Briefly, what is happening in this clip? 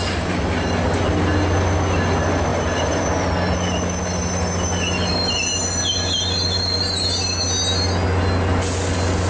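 A Caltrain passenger train drawing to a stop.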